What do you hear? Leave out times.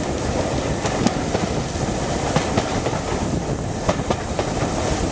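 Steady running noise of a train hauled by two BR Standard Class 9F steam locomotives, heard from an open carriage window as the coach wheels run on the rails.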